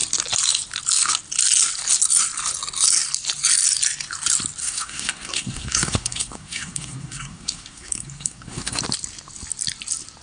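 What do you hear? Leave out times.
Person biting and chewing Lay's potato chips with sharp, crisp crunches.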